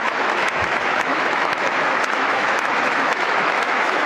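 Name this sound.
applause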